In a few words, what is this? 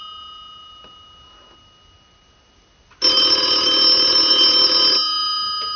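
telephone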